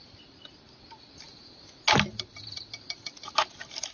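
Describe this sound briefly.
Steady high insect drone.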